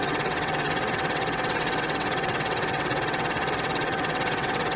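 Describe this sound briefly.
A steady mechanical whir with hiss and a constant hum, unchanging throughout.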